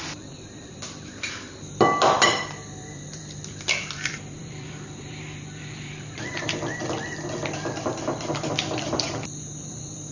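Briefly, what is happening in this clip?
Insects droning in a steady, high-pitched chorus.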